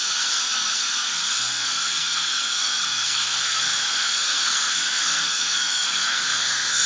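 High-speed dental drill running steadily on a tooth, a thin high whine over the hiss of its water spray and the suction.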